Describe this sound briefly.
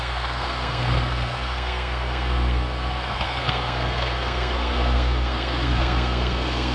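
Kubota B2601 compact tractor's three-cylinder diesel running under load as it pushes wet, heavy snow with a plow, getting steadily louder as it comes closer, with a rushing scrape of blade and snow over the engine.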